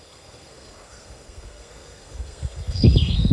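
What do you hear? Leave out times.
Outdoor garden ambience.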